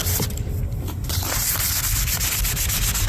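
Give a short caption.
Hand wet-sanding of a carbon-fibre hydrofoil stabilizer with 1500-grit wet/dry silicon carbide paper. A few light scrapes come first.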